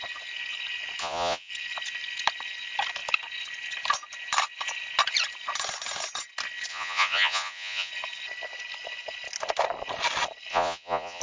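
Stick (arc) welding on steel: a continuous crackling sizzle of the electrode arc, broken by frequent sharp clicks and a few louder metallic knocks.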